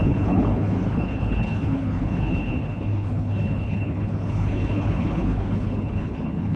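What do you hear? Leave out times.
Heavy diesel vehicle engines running in a steady low rumble.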